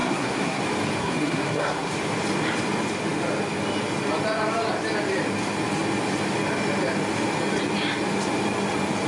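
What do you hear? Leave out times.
Steady hiss of gulab jamun dough balls deep-frying in a wok of oil over a gas burner, running evenly throughout with a few small clicks and ticks.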